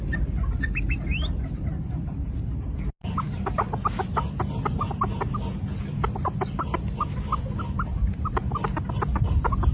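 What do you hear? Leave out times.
Japanese bantam chickens clucking in quick, continual clucks.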